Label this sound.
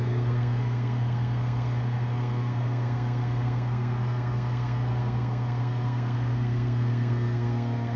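street sweeper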